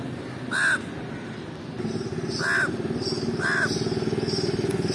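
House crow cawing three times: once about a second in, then twice more a second apart past the middle. Under the later calls a steady engine hum runs from about two seconds in.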